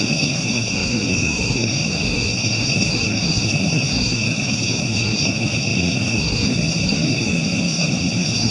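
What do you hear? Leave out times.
Night insect chorus: a steady, shrill chirring in several high pitches that does not let up, over a low steady rumble.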